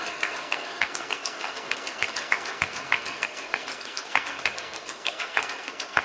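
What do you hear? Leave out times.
Audience applauding: a steady, dense patter of hand claps.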